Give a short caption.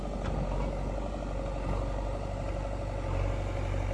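JCB 3DX backhoe loader's diesel engine running steadily as the machine works.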